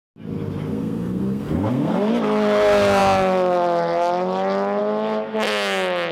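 After a short silence, a modified MINI's engine revs hard as the car accelerates away. Its pitch climbs steeply about one and a half seconds in and holds high. It climbs again with a brief hiss near the end, then falls away as the car drives off.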